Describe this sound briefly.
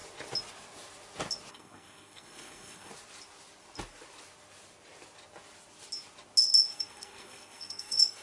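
Hands handling and folding a pair of denim jeans: the fabric rustles and rubs.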